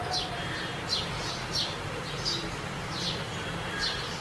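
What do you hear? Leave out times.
Bulbul calling.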